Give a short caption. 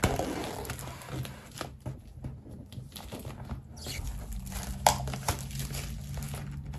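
Clear plastic shrink-wrap being torn and peeled off a cardboard oil pastel box, crinkling.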